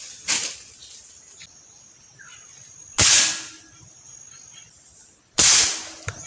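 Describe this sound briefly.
Three sharp shots from a .22 pre-charged pneumatic air rifle.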